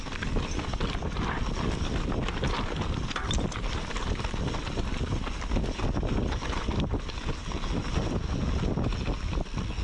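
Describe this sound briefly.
Wind buffeting the microphone while a bike runs down a rough dirt trail, with a steady stream of rattles and knocks from the bumps.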